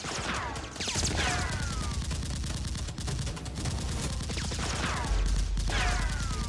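Rapid bursts of gunfire, with several falling whines among the shots.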